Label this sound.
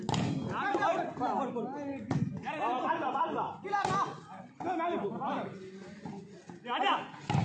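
volleyball hits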